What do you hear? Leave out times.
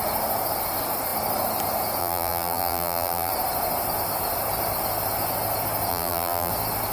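Night insects droning steadily, with no knocks or calls standing out.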